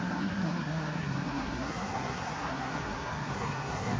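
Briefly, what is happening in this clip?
Mercedes-AMG GT S's twin-turbo V8 revving in three or four rising and falling pulls as the car drives off.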